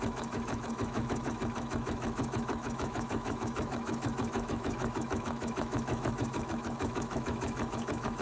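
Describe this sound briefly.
Bernina 790 sewing machine running in embroidery mode, stitching a design in the hoop: a fast, even run of needle strokes over a steady motor hum, without pause.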